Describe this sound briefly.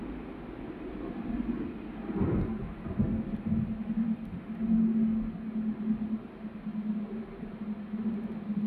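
Car engine and road noise heard from inside the cabin while driving.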